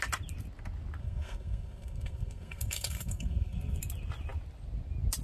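Metallic clinks and rattles of hand tools and parts being handled at the front fork of an e-bike during assembly, in three clusters: just after the start, about two and a half seconds in, and once near the end. A steady low rumble runs underneath.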